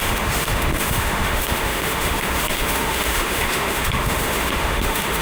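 A steel spoon stirring flour and coconut oil in a plastic bowl: soft scraping with scattered light clicks of the spoon against the bowl, over a low steady background hum.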